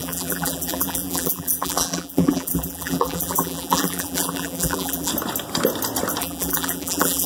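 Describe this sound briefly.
A dog eating dry kibble from a bowl.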